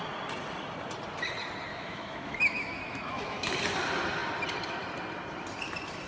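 Badminton rally: racket strikes on the shuttlecock, the sharpest about two seconds in, with short squeaks of shoes on the court floor.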